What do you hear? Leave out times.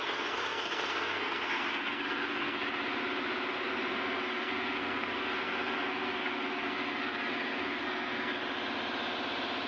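Sonalika tractor's diesel engine running steadily while its hydraulic tipping trolley is raised to unload sand.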